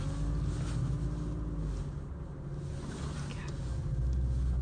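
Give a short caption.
Car running at low speed, heard from inside the cabin as it pulls into a parking space.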